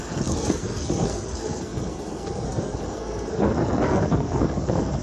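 Longboard wheels rolling over asphalt with wind buffeting the microphone: a steady rumbling roar that gets louder for a second or so past the middle.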